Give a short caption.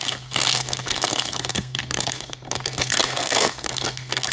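Hands unwrapping surprise toys.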